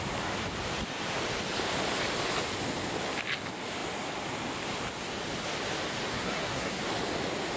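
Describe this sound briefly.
Sea surf washing against a sea wall, with wind buffeting the microphone.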